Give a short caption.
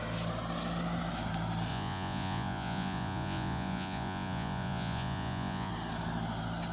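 Kubota M6040SU tractor's diesel engine running at a steady pitch as the tractor drives along.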